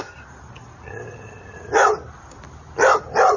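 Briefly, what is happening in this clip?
A dog barking repeatedly: about fifteen short, sharp barks at uneven intervals, some in quick pairs.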